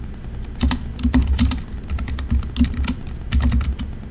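Typing on a computer keyboard: a run of irregular key clicks starting about a second in.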